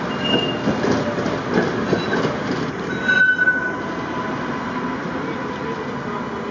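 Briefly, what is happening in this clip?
Tatra T5C5 trams running past on street track: a steady rumble of steel wheels on rail.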